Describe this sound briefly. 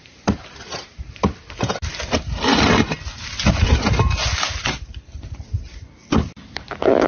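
A long-handled digging tool chopping and scraping into dry, hard earth: irregular sharp strikes with crunching and crumbling soil between them.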